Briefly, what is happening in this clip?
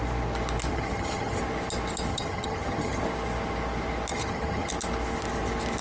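Screwdriver driving small screws into a steel tube and aluminium valve mock-up: faint, irregular light clicks and ticks, some in quick pairs, as the tip and screws shift and turn.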